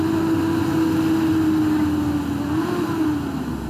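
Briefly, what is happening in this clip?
Pickup truck engine revving under heavy load in deep mud.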